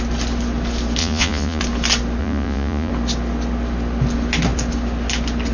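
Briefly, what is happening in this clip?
Trading cards being flipped through by gloved hands: faint, irregular clicks and slides of card edges, a few sharper ones scattered through, over a steady low hum.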